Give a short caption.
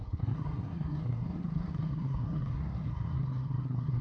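Bajaj Pulsar N160's single-cylinder engine running as the motorcycle pulls away at low speed.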